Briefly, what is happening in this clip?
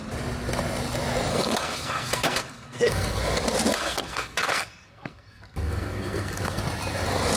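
Skateboard wheels rolling on concrete, with sharp pops and clacks of the board and trucks hitting a concrete ledge, in three clusters.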